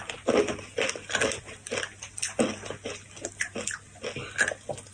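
Close crunching and chewing of a mouthful of small crunchy candies, a string of irregular crisp crunches about two a second that grow fainter toward the end.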